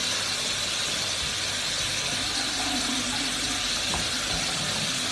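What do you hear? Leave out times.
Tap water running steadily into a bathroom sink.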